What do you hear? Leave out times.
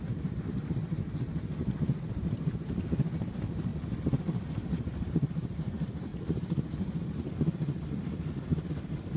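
Steady low rumble of a vehicle moving along, with wind buffeting the microphone.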